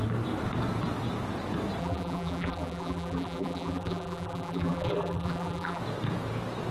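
Irregular sharp taps and clicks of footsteps on hard pavement, a few to the second, over a low steady hum.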